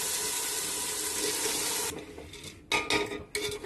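Soaked rice sizzling in hot ghee as it goes into the pot: a steady hiss that stops about two seconds in. After it, a slotted spoon clacks and scrapes against the pot as the rice is stirred.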